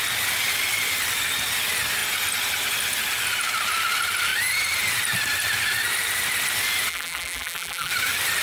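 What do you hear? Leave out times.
Electric motor and gears of a scale RC rock crawler whining under the onboard camera. The high whine rises and falls in pitch as the throttle changes, over a rough rumble from the drivetrain and tyres on dirt.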